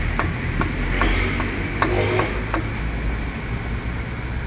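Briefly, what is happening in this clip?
A cleaver chopping poached chicken on a thick round wooden chopping block.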